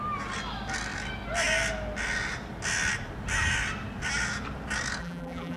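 Hooded crow giving a run of about eight harsh caws in quick succession, its loud protest at a cat.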